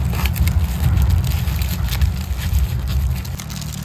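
Foil and plastic food wrappers crinkling and rustling as they are handled and opened, over a steady low rumble.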